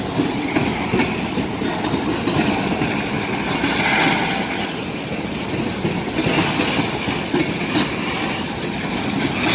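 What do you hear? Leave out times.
Freight cars of a passing train (covered hoppers, boxcars, a centerbeam flatcar) rolling by: a steady rumble of wheels on rail, with rapid clicking as the wheels cross rail joints.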